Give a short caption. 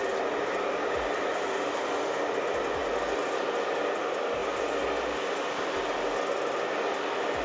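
Force Barber hair dryer running steadily, blowing air through its concentrator nozzle: a loud, even rush of air and motor whine.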